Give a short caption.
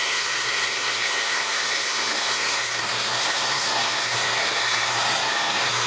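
Case IH combine harvesting corn, its diesel engine and threshing machinery running steadily as it drives past, with a low drone, a steady high whine and a dense rushing noise.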